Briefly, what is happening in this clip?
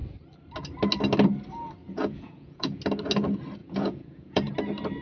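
Hand ratchet wrench clicking in several short runs as the bolt holding an excavator bucket tooth is turned.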